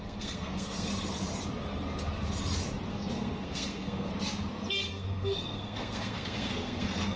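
Street traffic: a motor vehicle running with a steady low hum, and a short horn toot about four and a half seconds in.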